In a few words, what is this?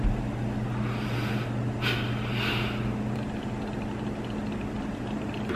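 computer keyboard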